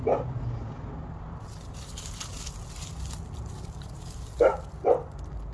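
A dog barks once just after the start and twice in quick succession near the end. In between, dry mulch and soil crackle and rustle as hands dig through a potato bed.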